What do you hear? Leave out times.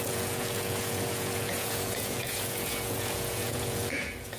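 Wooden spatula stirring and scraping diced chicken gizzards, liver and vegetables in a nonstick wok as they sizzle, with repeated scrapes and knocks over a steady low hum.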